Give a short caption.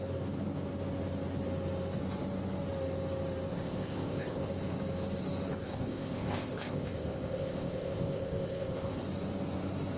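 Huina 1594 RC excavator's electric motors and gearboxes running with a steady whine and hum, with scattered clicks and scrapes as it works in sand.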